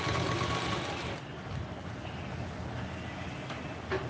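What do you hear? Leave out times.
Industrial sewing machine running in spurts.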